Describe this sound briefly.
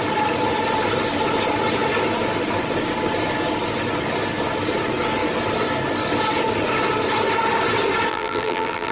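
Steady rush of a stovetop double boiler heating a pot of hot-process soap, with wavering humming tones over the noise, typical of the water bath boiling and the pots buzzing against each other.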